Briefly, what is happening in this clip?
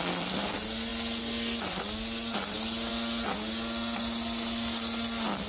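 Wild Badger Power 40V brushed cordless string trimmer running and cutting grass and weeds.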